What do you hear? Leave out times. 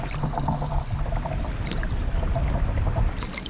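Shallow stream water heard through a submerged camera: a low rumble of current with scattered small clicks and ticks.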